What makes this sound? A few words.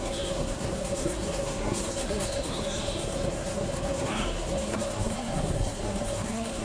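paintbrush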